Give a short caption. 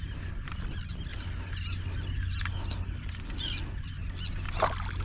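A flock of birds calling, many short overlapping calls throughout, over a steady low hum.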